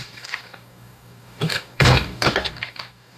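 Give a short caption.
A partly filled plastic water bottle is flipped and lands on a hard surface with a thunk and a short clatter of bounces.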